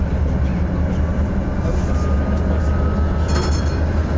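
Tatra T3 tram with accelerator control running along the street, heard from inside the car: a steady low rumble of motors and running gear with a faint rising whine. A brief high clatter comes about three and a half seconds in.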